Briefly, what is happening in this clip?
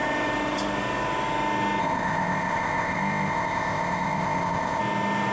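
Brass-nut insertion plastic welding machine.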